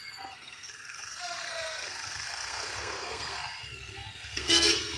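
Road traffic passing on a town street, with a vehicle horn sounding briefly about four and a half seconds in, the loudest moment.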